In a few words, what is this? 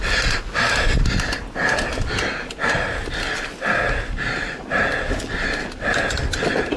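breathing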